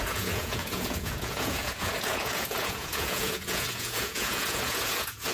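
Plastic packaging rustling as it is handled, with many small crackles.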